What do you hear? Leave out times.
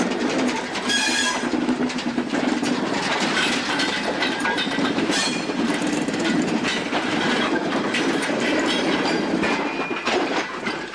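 Loose hopper wagons rolling slowly along yard tracks: a steady rumble of wheels full of clanks and knocks, with brief high-pitched wheel squeals.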